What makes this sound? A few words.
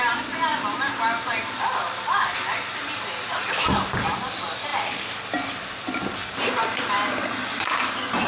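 frying pan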